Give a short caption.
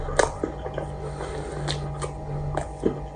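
A person chewing a mouthful of burger with the mouth closed, giving scattered wet mouth clicks.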